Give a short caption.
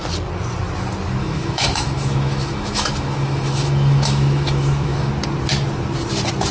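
Scattered clicks and knocks of plastic and glass parts of a portable blender cup being handled and set down during unboxing, over a low steady hum.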